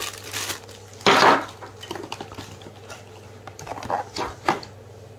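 Cardboard packaging and plastic wrapping being handled and rustled in short bursts, the loudest about a second in and softer ones near the end, over a faint steady hum.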